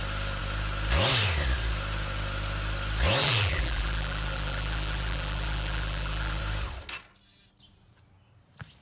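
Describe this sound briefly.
Kawasaki ZX-14R SE's inline-four engine through its stock exhaust mufflers.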